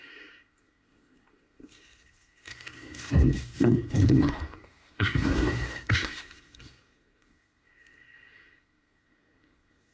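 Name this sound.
rocks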